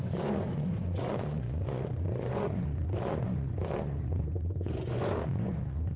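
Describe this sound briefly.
Suzuki Raider R150's single-cylinder four-stroke engine revved in a quick series of throttle blips through a King Drag aftermarket power-pipe exhaust, each blip rising and falling in pitch.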